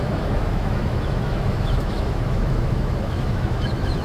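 Steady low outdoor background noise, with a few faint high chirps near the end.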